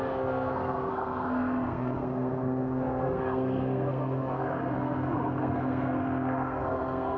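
Engine and propeller of a Pitts Special aerobatic biplane in flight, a steady drone made of several even tones. The pitch settles after a fall and wavers slightly as the plane manoeuvres.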